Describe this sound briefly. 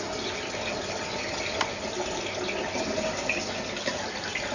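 Rinse water draining out of a 1961 Electrolux Dishmaid tabletop dishwasher through its opened drain valve and hose, splashing steadily into a stainless steel sink.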